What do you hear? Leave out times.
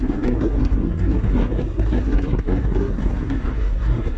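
Wind buffeting the microphone over a mountain bike rolling down a rough trail: a steady low rumble with many scattered knocks and rattles from tyres hitting rocks and the bike jolting.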